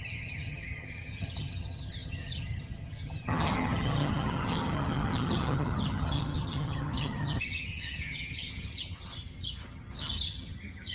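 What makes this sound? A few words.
sparrow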